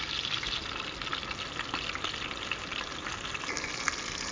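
Sand sole frying in hot oil: a steady sizzle with many small crackles as the fins crisp.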